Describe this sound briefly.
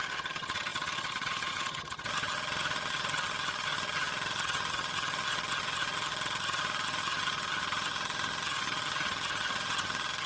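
Small gasoline engine of a restored portable water pump running freshly after starting.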